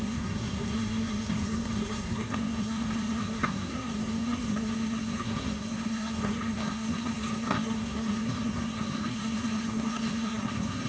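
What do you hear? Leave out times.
DoALL vertical bandsaw running, its fine-toothed blade cutting through thin-wall steel tubing: a steady motor hum under the rasp of the blade in the cut.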